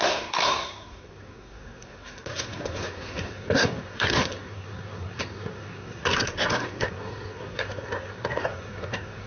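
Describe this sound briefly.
Scattered knocks, clicks and short scrapes as a cast aluminium scooter transmission cover and metal parts are handled and set down on a hard work surface.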